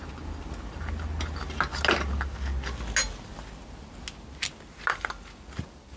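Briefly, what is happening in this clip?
A handful of sharp metallic clinks and knocks of a steel spanner against the power steering pump and engine.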